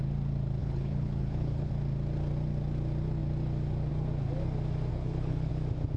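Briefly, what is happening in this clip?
ATV engine running steadily at an even pitch as it drives through a flooded, muddy trail.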